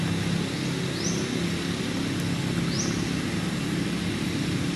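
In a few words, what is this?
traffic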